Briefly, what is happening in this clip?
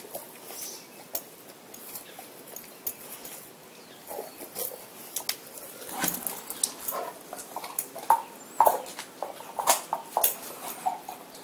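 A dog tearing at and chewing grass.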